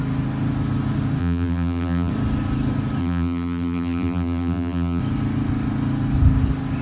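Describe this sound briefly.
A train approaching along the track, with a steady low drone.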